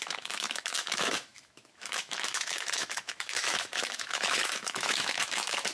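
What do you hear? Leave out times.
Foil blind bag crinkling and crackling as hands squeeze it and work it open.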